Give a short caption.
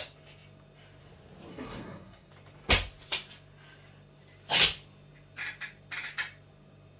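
Kitchen cupboard doors opening and knocking shut.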